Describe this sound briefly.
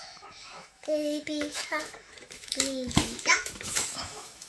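A toddler babbling in short, high-pitched vocal bursts with pauses between them, no clear words, mixed with light clicks from handling the plastic parts.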